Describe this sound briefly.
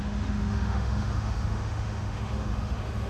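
Car engine idling with a steady low hum among surrounding voices.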